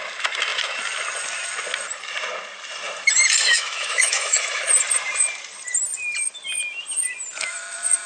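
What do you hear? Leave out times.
African wild dogs calling during play: faint, high-pitched twittering and squeaking.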